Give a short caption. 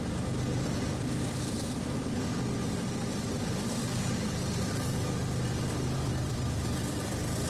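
CSX diesel locomotives working hard under load, hauling a long loaded coal train upgrade. The engine drone is loud and steady throughout.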